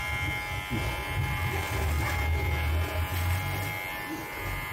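Electric hair clippers running with a steady buzz while cutting a man's hair.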